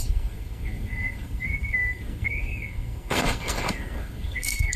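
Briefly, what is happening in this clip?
Irregular sharp clicks and light taps.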